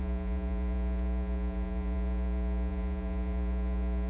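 Steady electrical mains hum with a row of buzzing overtones in the sound system, stepping up a little in level right at the start; no speech.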